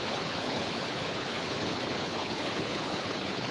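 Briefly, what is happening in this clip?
Shallow rocky river flowing over stones and boulders, a steady, even rush of water through the riffles.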